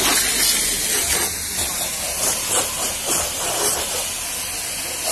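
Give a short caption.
High-pressure water jet from a pressure washer hissing steadily as it sprays onto a car's body.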